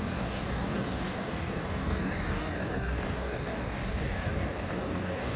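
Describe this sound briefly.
MTA city transit buses running close by.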